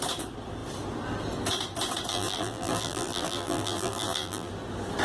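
Manual typewriter being typed on fast: runs of rapid key strikes, a pause about half a second in, then a dense run and one louder strike near the end.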